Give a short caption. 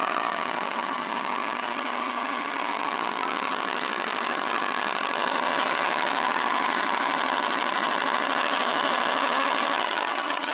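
Honda petrol engine of a Kranzle B 270 T pressure washer running, with the hiss of the high-pressure water jet hitting paving.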